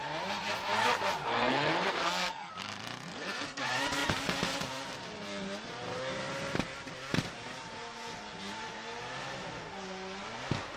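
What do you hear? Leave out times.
Nissan Silvia S15's twin-turbo four-rotor rotary engine revving up and down hard as the car drifts, with the rear tyres squealing and spinning.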